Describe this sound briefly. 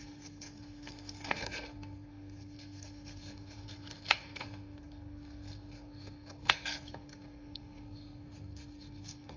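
Kitchen knife cutting the skin and eyes off a fresh pineapple: repeated short, crisp slicing strokes through the rind.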